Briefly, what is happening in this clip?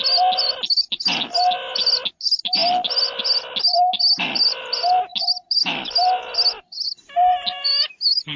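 Recorded calls of greater painted-snipe and rail mixed together as a hunting lure, repeating without a break.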